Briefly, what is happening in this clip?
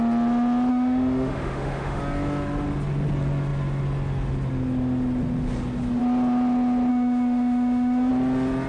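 BMW E46 M3's straight-six engine from inside the cabin on track, rising in pitch as the car accelerates and dropping back sharply at gear changes and when slowing for corners.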